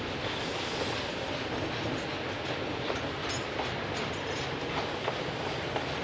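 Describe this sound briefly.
Durango and Silverton narrow-gauge train rolling along the track, wheels clicking over the rail joints with a steady rumble.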